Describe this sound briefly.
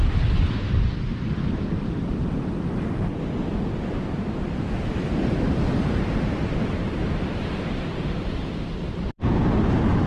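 Ocean surf breaking and washing up a sand beach, a steady rushing noise, with wind buffeting the microphone.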